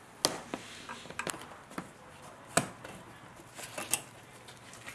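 Engine undertray (splash shield) being pushed up and fitted back under the car: a series of irregular sharp clicks and knocks from the panel and its fasteners.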